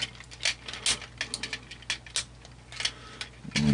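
Sharp plastic clicks and snaps from a Transformers Siege Ultra Magnus figure being worked through its transformation, irregular and several in a row, the loudest about a second in. A brief low voice-like sound comes near the end.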